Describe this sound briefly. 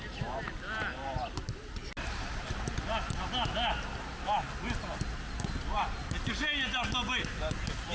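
Footballs being kicked on a grass pitch: sharp thuds of boot on ball at irregular intervals.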